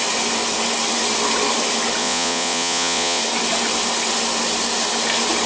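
Kitchen tap running steadily into the sink, an even hiss of water that starts abruptly and holds level.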